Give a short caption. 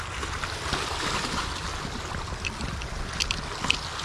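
Wind buffeting the microphone over the wash of sea waves against the shore rocks.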